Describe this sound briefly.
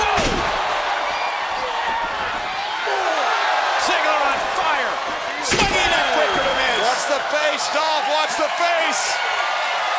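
Wrestlers' impacts in a ring over a cheering, shouting arena crowd: several sharp slams and smacks of bodies and strikes.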